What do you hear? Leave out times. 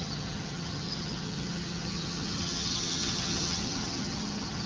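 Delivery truck's diesel engine idling steadily, a continuous low drone.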